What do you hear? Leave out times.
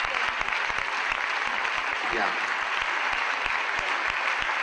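Audience applauding.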